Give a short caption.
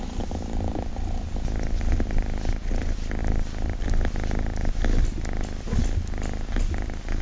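A domestic cat purring close by, a continuous rapid low throb.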